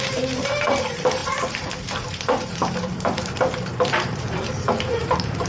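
Cashew nuts frying in hot ghee in a nonstick pan, a light sizzle under the repeated irregular clicks and scrapes of a wooden spatula stirring them around the pan.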